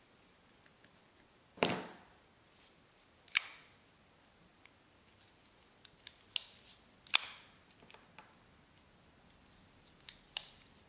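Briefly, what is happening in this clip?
Scattered sharp clicks and taps from handling a folding knife, an Extrema Ratio BD4 Lucky, with its small metal parts and a screwdriver during reassembly. There are about ten clicks in all.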